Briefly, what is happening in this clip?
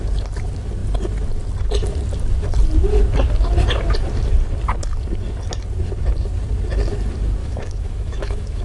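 Close-miked chewing and wet mouth sounds of someone eating beef rendang with rice, with irregular smacks and small clicks.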